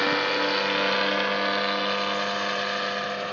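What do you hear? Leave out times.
Side-by-side gyrocopter in flight: its engine and pusher propeller give a steady drone with a faint regular pulsing beat. It fades as the gyrocopter draws away.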